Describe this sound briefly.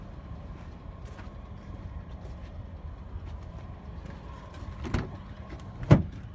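Car door of a 2006 Ford Taurus being opened: a clunk.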